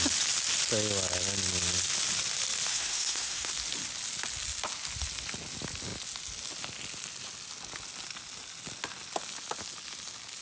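Pork slices sizzling on a flat stone slab over a wood fire: a steady frying hiss that fades gradually, with a few sharp pops scattered through it.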